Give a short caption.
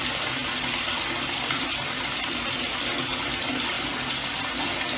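Shower running behind a glass door: a steady rush of spraying water, with a faint low hum beneath it.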